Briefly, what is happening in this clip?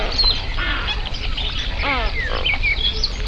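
A flock of flamingos calling, with many overlapping goose-like honks following one another without pause.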